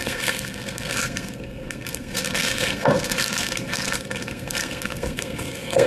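A kitchen knife slices through a slab of boiled pork on a cutting board, with the crinkle of a thin plastic glove on the hand holding the meat. The blade knocks sharply on the board about halfway through, and more softly near the end.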